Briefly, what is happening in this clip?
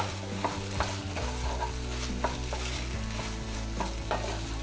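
Maggi noodles and scrambled egg sizzling in hot oil in a frying pan while being stirred and tossed with a spatula, with irregular scrapes and taps of the spatula against the pan.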